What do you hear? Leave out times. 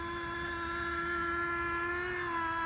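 Remote-control toy car's whine as it drives.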